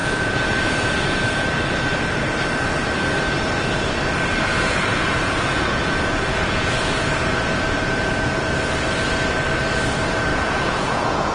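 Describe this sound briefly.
Boeing 777 turbofan engines.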